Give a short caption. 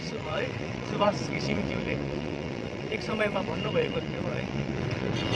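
A motor vehicle engine running steadily, with short snatches of voices over it.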